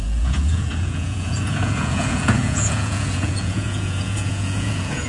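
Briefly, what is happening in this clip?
Heavy diesel machinery running, a low rumble that swells and eases several times.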